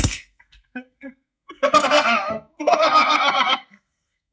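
A man laughing hard: a sharp burst at the start, a few short gasps, then two long wavering laughs about two and three seconds in.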